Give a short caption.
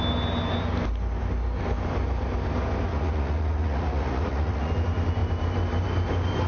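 Passenger rail cars rolling past close by at speed: a steady loud rumble of steel wheels on rail.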